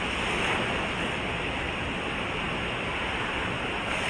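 Steady rushing of water at a water park, an even roar with no single event standing out.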